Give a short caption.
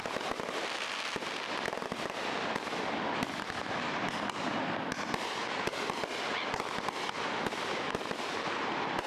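Fireworks going off in a dense, unbroken barrage of bangs that never pauses.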